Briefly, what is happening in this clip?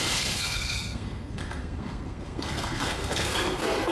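Glass and objects being smashed.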